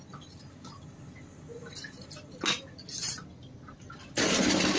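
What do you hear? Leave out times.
Tiny stainless-steel toy pots and pans clinking and tapping as they are handled and set down on a wooden table. Scattered light clicks.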